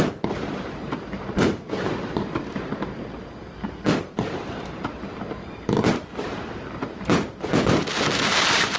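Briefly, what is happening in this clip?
Fireworks bursting over a river.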